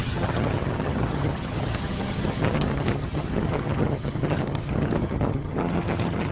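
A camera drone's motors and propellers humming steadily in flight, with wind buffeting its microphone in gusts, stronger from about halfway through.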